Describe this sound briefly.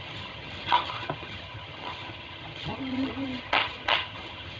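Kitchen knife slicing bamboo shoots on a plastic cutting board, each stroke a sharp knock.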